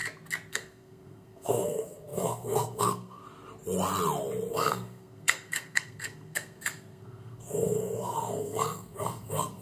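A man's voice making mimicry vocal sounds in three short stretches, one with a rising then falling pitch, with sharp clicks in between.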